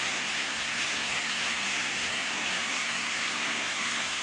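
Heavy rain falling, a steady even rush of noise.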